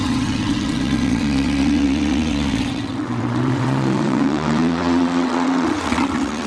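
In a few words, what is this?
car engine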